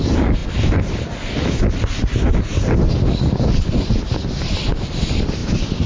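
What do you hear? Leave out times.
Felt duster rubbing a chalkboard in repeated back-and-forth strokes, wiping chalk off the board.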